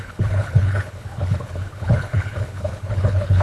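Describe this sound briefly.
Choppy sea water slapping and splashing against the bow of a moving kayak, heard close up from the bow, in an irregular run of low knocks with a few louder hits.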